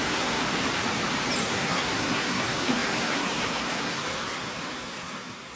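Steady rushing of a waterfall and stream, an even wash of water noise, fading out over the last second or so. A few faint high chirps sound over it about one and a half seconds in and again near the end.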